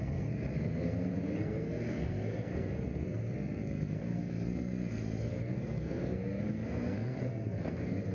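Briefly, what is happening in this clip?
Demolition derby car engine revving up and down as the car drives around the arena, with other derby cars' engines revving and running at the same time, so the rising and falling engine notes overlap.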